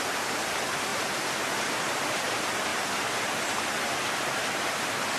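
River water rushing steadily: an even hiss with no breaks.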